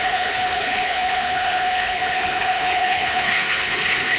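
Household vacuum cleaner running at steady speed, a constant motor whine over rushing air, its hose sucking the air out through the valve of a clothes-filled vacuum storage bag.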